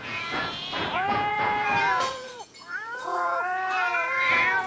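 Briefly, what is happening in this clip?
Several cats yowling at once, long wavering cries overlapping one another.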